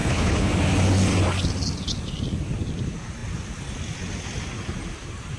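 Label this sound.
vehicle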